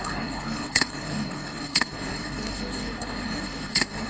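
Four sharp single clicks from computer use, the first three about a second apart and the last after a two-second gap, over faint room hum.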